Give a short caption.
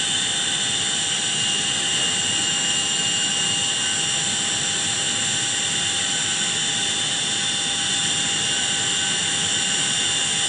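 Gulfstream G150 business jet's Honeywell TFE731 turbofans running on the ground: a steady high whine of several tones over a constant rush of air.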